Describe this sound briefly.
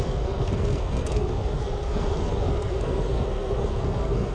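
Wind rushing over the microphone of a GoPro on a moving bicycle, with a steady mid-pitched hum and scattered light rattles.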